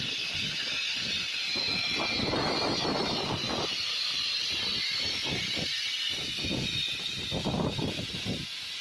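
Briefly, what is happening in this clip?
CNC plasma cutting torch hissing steadily as its arc cuts through metal plate, with irregular rough sputtering that comes and goes throughout.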